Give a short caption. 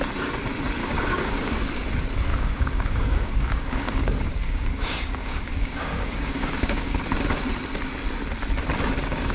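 Mountain bike riding fast down a dirt and gravel trail, heard from a camera on the rider: a steady rumble of wind on the microphone and tyres on the dirt, with knocks and rattles from the bike over bumps.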